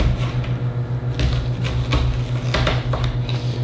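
Onion being sliced by hand on a plastic cutting board: a handful of irregular crisp cuts and taps of the blade through the onion layers onto the board, over a steady low hum.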